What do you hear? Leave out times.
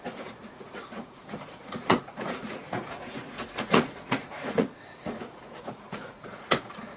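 A cardboard laptop box and its packaging being handled: scattered sharp taps and knocks at irregular intervals, with light rustling between them.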